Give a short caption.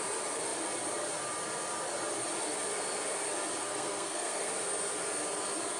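Kirby Legend II upright vacuum cleaner running steadily as it is pushed over carpet, with a constant high-pitched whine over its motor noise.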